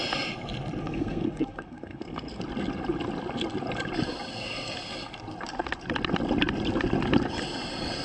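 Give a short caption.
Scuba diver breathing through a regulator underwater.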